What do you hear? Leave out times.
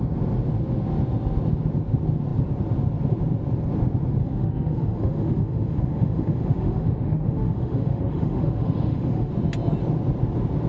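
Car travelling on a highway: steady tyre and road noise with a low engine hum, unchanging throughout.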